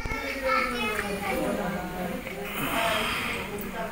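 Indistinct voices talking, loudest in the first second and then fading.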